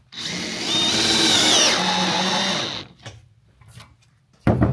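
A cordless drill/driver drives a self-drilling multi-seal roofing screw through the flat of a steel roof panel into a plywood deck. The motor runs for about two and a half seconds, its whine climbing and then dropping as the screw seats, then stops. It is snugged down until the washer seals tight.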